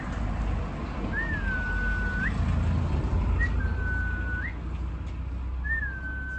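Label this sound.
whistling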